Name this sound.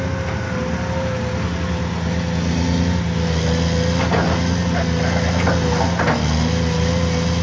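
excavator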